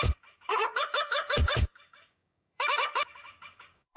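A dog's short barks, cut and pitched into a fast tune, play in runs of quick notes with brief gaps. Just after four seconds in there is a click, then a steady beep.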